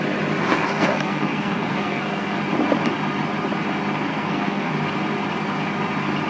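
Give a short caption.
Hotpoint WML560 washing machine running with a steady hum.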